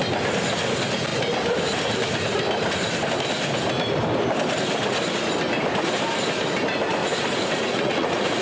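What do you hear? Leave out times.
Cars of a mixed freight train rolling past close by: a loud, steady clatter of steel wheels on the rails with a regular clickety-clack as the cars go by.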